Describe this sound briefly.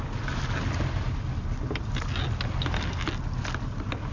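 Small fishing boat's engine running steadily.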